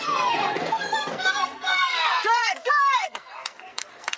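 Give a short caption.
Many spectators' voices talking and calling over one another, no single voice clear.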